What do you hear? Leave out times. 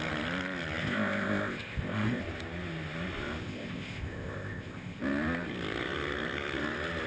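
250 cc motocross bike engine revving hard under race load, its pitch climbing and dropping again and again as the rider accelerates, shifts and backs off for corners.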